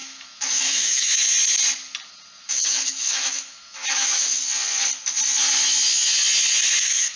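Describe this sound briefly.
Roughing gouge cutting a spinning wooden spindle on a lathe.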